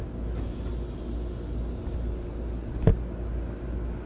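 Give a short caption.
Keikyu New 1000 series train standing at a station, heard inside the front car.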